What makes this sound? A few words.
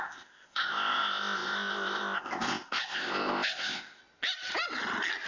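dog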